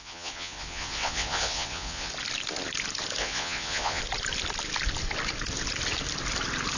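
Dozens of catfish thrashing in a shallow muddy puddle: a constant wet splashing with many sharp slaps and smacks. It fades in from silence at the start and grows louder about three and a half seconds in.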